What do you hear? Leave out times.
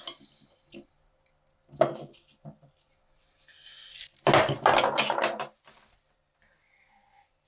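Metal clinks and clatter of a kitchen knife and other cutlery being handled, in several short bursts.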